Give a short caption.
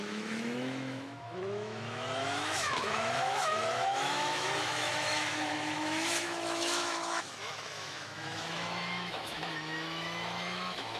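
Nissan 200SX S13 drift car with a swapped twin-turbo VR38DETT V6 from the R35 GT-R, revving up and down again and again while drifting, its rear tyres screeching and smoking.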